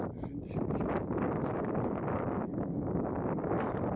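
Wind buffeting the camera's microphone: a steady, loud low rumble without a break.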